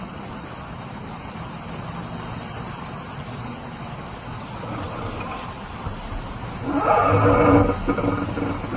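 Crickets and other insects chirping steadily in a field. About six and a half seconds in, a louder drawn-out call with a low pitch and several overtones lasts for about two seconds.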